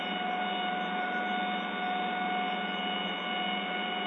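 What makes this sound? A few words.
stepper motor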